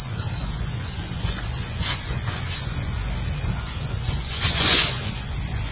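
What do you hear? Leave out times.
Steady, high-pitched insect chorus.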